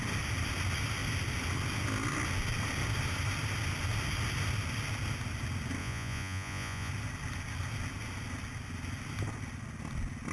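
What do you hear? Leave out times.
Off-road dirt bike engine heard from a camera mounted on the bike.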